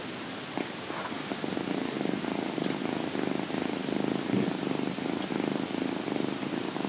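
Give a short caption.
A 14-week-old lilac British Shorthair kitten purring steadily and quietly while being stroked under the chin, a sign of contentment.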